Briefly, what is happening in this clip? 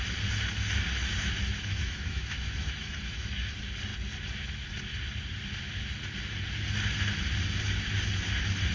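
Motorcycle under way: the engine's steady low rumble under a constant rush of wind noise on the microphone.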